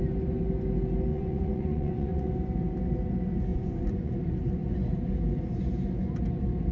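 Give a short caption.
Airbus A320 cabin noise while taxiing: the engines' steady idle hum, with a few held tones, over a low rumble from the airframe and wheels.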